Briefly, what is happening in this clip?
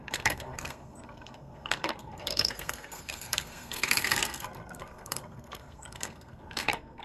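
17 mm glass marbles rolling and dropping through a wooden marble machine's bent-wire tracks and wooden chutes: an irregular run of sharp clicks and clinks, with a longer rattling run now and then.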